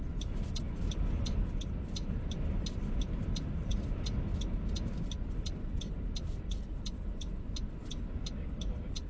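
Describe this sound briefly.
Strong gusting wind buffeting a parked car, heard from inside as a steady low rumble.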